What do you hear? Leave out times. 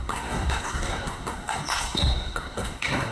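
Table tennis ball clicking off the rackets and table in a rally.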